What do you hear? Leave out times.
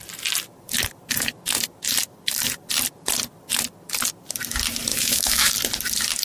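Lipstick being crunched and scraped with small tools: a run of short, sharp crunches and clicks, broken by a few longer scrapes.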